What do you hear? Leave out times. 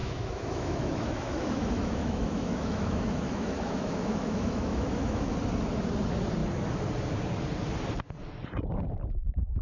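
Waterfall pouring into a pool, a loud steady rush of falling water heard from the water's surface.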